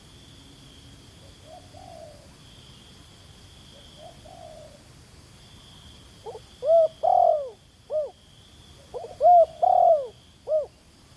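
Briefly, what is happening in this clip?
Dove cooing.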